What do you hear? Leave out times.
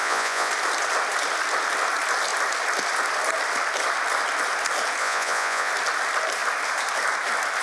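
Audience applauding steadily.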